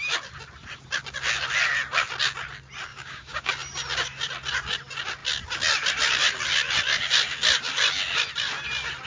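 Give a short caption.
A large flock of brown-headed gulls calling, many overlapping calls throughout.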